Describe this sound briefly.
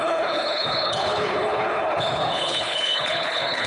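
Indoor volleyball rally: a ball being struck and sneakers squeaking on the hardwood floor, over the voices of players and spectators echoing in the hall.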